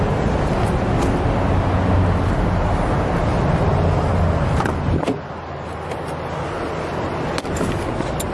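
Steady outdoor street and traffic rumble with wind on the microphone, easing a little about halfway through. In the second half, several sharp clicks and knocks from the pickup's open door and seat being handled.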